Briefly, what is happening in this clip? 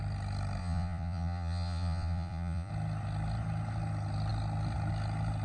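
Farmall H tractor's four-cylinder engine running steadily as it pulls a hay rake, growing louder as it comes closer.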